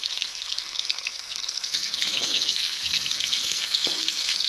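Garlic cloves and shallots frying in hot oil in a wok: a steady sizzle with fine crackling. About halfway through, a metal spatula stirs them, scraping the pan.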